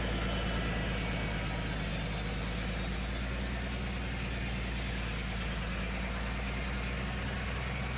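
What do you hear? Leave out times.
Frick sawmill's circular blade sawing through a locust log, a high hissing cut over the steady run of the mill's power unit.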